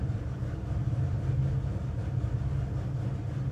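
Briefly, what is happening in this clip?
A steady low rumble and hum.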